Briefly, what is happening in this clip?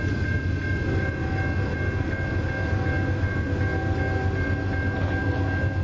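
Railroad grade-crossing bell ringing steadily with the gates down, over a constant low rumble.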